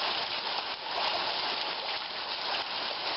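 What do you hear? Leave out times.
Heavy rain pouring steadily onto a flooded street.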